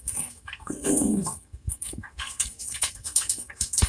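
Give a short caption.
A dog lapping water from a pet drinking fountain: a faint, irregular run of small wet clicks.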